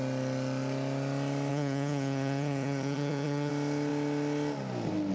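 Portable fire pump's petrol engine running flat out at a steady high pitch as it feeds water into the attack hoses. About four and a half seconds in, the revs drop and the pitch falls away as the pump is throttled back.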